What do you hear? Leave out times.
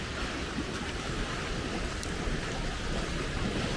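Sea waves washing onto the beach in a steady wash, with wind buffeting the microphone.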